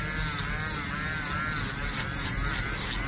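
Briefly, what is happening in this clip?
Electric nail drill running with a high whine, its pitch wavering up and down as the bit grinds the edge of a big toenail.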